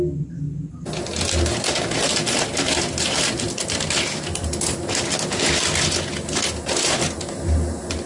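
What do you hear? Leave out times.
Plastic instant-noodle packet crinkling and rustling in quick, crackly clicks as it is handled and torn open.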